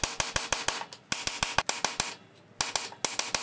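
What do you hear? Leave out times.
Hand hammer striking red-hot O1 tool steel on an anvil, drawing out a knife tang, with ringing metal-on-metal blows.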